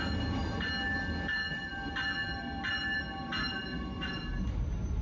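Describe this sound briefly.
River Line diesel light-rail railcar running on street track, with a steady rumble of engine and wheels.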